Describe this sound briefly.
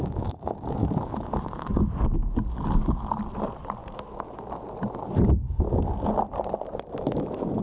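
Slime squeezed, stretched and pressed by hand directly onto a microphone's grille: close, wet squelching with irregular sticky pops, and a deep, muffled rumble where the slime covers the microphone.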